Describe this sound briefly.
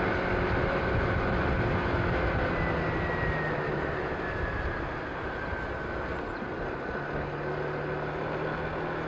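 Kymco scooter riding along a road: the engine runs with a steady whine over road and wind noise on the microphone.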